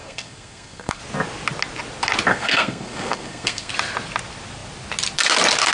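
Plastic makeup cases, lipstick tubes and pencils clicking and rattling in a plastic storage drawer as they are handled, with a louder burst of rattling about five and a half seconds in as the makeup spills out onto the floor.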